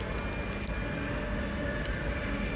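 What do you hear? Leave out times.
Steady low rumble of fast-food restaurant room noise.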